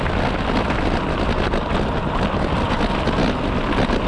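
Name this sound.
wind noise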